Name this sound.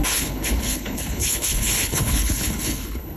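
handling noise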